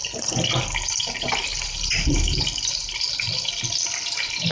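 Mutton pieces sizzling in hot oil and tomato paste in a nonstick pot, a steady crackle with many small irregular pops.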